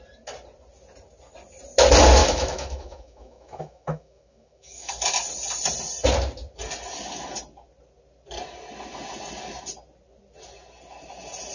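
Water rushing through a newly soldered copper water pipe in several separate spurts as a valve is opened and closed to check the joint for leaks. A sudden loud rush comes about one and a half seconds in and fades over a second.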